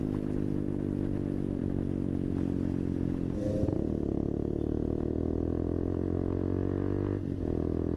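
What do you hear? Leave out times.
Motorcycle engine running steadily under way, its note shifting slowly in pitch, with a few brief breaks in the note that sound like gear changes.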